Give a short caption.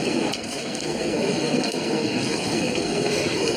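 Metal spatulas scraping and clinking against a large flat iron pan as saucy Korean fried chicken and garlic cloves are tossed.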